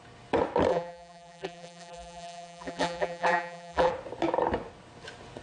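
The heavy cast-iron compressor of a General Electric ball-top refrigerator being shifted and set down on a wooden workbench: a series of separate knocks and thumps of the metal housing against the wood.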